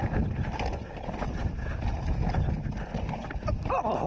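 Full-suspension mountain bike (2018 Canyon Torque) riding fast down a rough trail: a steady low rumble with irregular clattering and knocking from the tyres, drivetrain and suspension over rocks and roots. Near the end a short wavering squeal cuts through.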